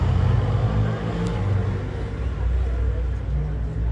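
Outdoor street ambience: a steady low rumble with faint voices from the crowd lining the road.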